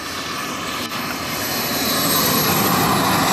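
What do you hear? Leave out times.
Twin ATJ-170ti model jet turbines of a giant-scale RC MiG-25 whining and rushing as it flies past low.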